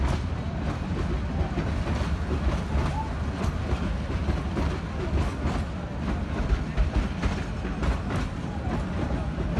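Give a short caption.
Bangladesh Railway passenger train rolling past, its wheels clacking over the rail joints over a steady low rumble.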